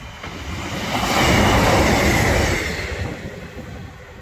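Class 155 Sprinter diesel multiple unit passing over the level crossing at speed: engine and wheels on the rails build up about a second in, peak for about a second and a half, then fade as it goes by.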